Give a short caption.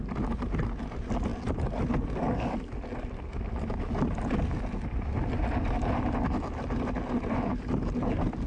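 Wind on the microphone and the rattle and knocks of an electric mountain bike being ridden over a rough trail, a steady rush with frequent small jolts.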